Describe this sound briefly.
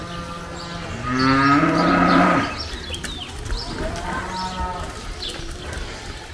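Cattle mooing.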